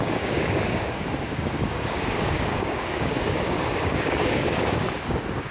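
Small sea waves washing onto the beach in two swells, with wind rumbling on the phone's microphone.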